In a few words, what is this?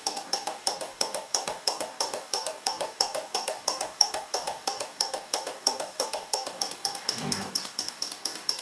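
relay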